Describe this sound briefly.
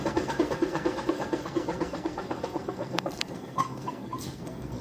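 Samsung top-loading washing machine drum spinning in its final spin-dry.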